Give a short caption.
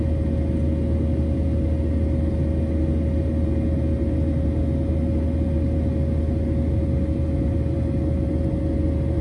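Cabin noise of a Boeing 737 MAX climbing out, heard inside the cabin at a window seat over the wing: a steady deep engine and airflow drone with a constant whine above it.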